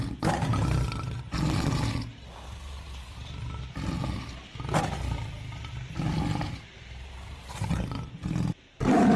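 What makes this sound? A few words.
tiger roar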